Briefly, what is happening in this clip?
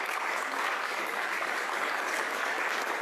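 Audience applauding.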